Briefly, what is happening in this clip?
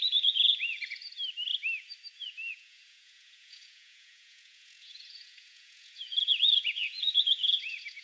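A songbird singing in short phrases of quick high chirping notes, five or so phrases separated by pauses.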